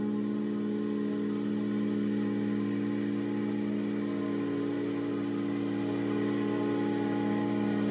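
Riding lawn mower engine running at a steady speed, growing slightly louder as the mower drives closer.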